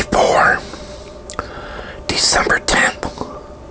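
A man whispering close to a clip-on lapel microphone, in short phrases with pauses between them.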